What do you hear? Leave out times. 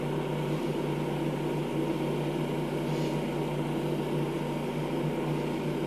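Hydrofacial machine's vacuum pump running with a steady, even hum while the suction wand is worked over the skin.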